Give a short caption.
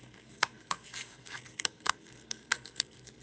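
Scissors snipping through medium-weight cardboard with a paper pattern on it.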